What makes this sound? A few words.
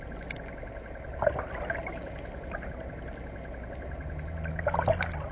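boat engine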